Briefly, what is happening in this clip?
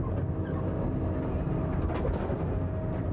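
Diesel engine and hydraulics of a log-grapple material handler running steadily under load as the grapple swings, grabs and lifts logs, a low drone with a steady whine over it.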